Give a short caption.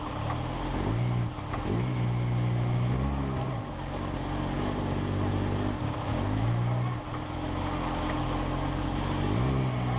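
Yamaha YXZ1000R SE's three-cylinder engine heard from the cab, revving up and down again and again as the machine crawls over rough trail. There are a few sharp knocks along the way.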